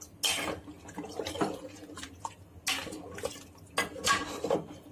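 A metal spoon knocking and scraping against the inside of an aluminium pressure cooker, stirring meat in water. There are about five sharp clinks at irregular intervals, roughly a second apart, with the liquid sloshing.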